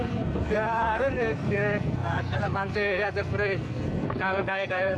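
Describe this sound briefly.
People talking, with a vehicle engine running steadily underneath.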